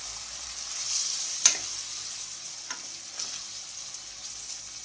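Onion-and-tomato sauce sizzling in a frying pan as spices are stirred into it with a spatula, with a couple of sharp clicks of the spatula against the pan, one a little under two seconds in and one about three seconds in.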